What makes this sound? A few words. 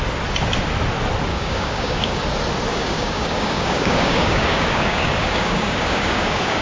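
wind noise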